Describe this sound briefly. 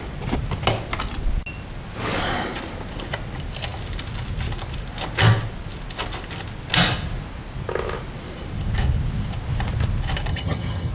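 Irregular clicks and taps of a ring spanner and small metal parts being worked on a pit bike's rear brake master cylinder and pedal linkage, with a few short scrapes.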